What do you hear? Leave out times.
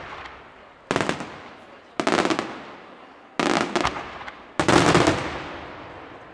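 Aerial firework shells bursting.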